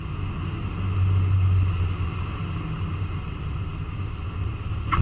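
Cessna 152's four-cylinder Lycoming engine and propeller running at low power with airflow noise in the cabin during the landing flare, a steady low drone. A short high squeal sounds about four and a half seconds in.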